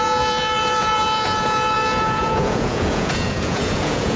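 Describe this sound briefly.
A freight train of autorack cars rolling past close by, a steady rumble and clatter of wheels on rail.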